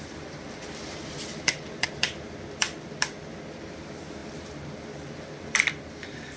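Sharp plastic clicks from a handheld EVAP vent solenoid valve and its mounting bracket being worked by hand: a handful of single clicks about one and a half to three and a half seconds in, then a louder quick cluster near the end, over a steady low hum.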